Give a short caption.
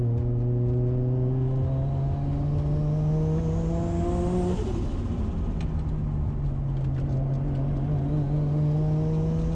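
A Nissan Skyline R33's turbocharged RB25DET straight-six is accelerating hard, heard from inside the cabin.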